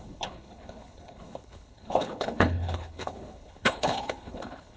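Scattered sharp knocks and metal clanks from the crew handling an M777 howitzer and its gear between rounds, irregular and short, the loudest about two and a half seconds in.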